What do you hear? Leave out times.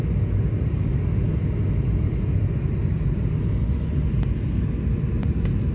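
Steady low roar in the economy cabin of an Airbus A220-300 in flight, from airflow and its Pratt & Whitney PW1500G geared turbofan engines, heard from a window seat as the descent begins.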